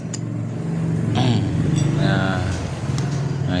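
A motor vehicle's engine humming low and steady, growing louder about a second in and easing off near the end.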